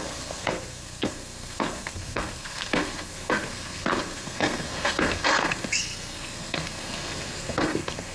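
Footsteps at a steady walking pace, a little under two steps a second, each one a sharp, even knock.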